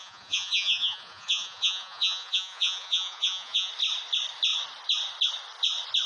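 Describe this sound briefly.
Squirrel calling.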